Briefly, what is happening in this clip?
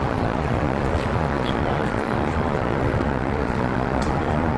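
Steady traffic rumble from an elevated highway overhead.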